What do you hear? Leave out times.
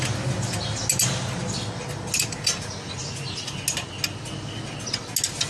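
Steel ring spanner clicking and clinking on a 14 mm nut and the steering knuckle as the nut on the king pin's lock pin is tightened, in scattered taps.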